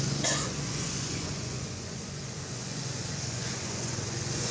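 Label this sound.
road traffic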